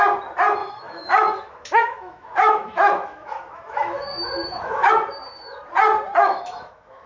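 A dog barking repeatedly, about a dozen short barks at uneven intervals, one of them a rising yelp about one and a half seconds in.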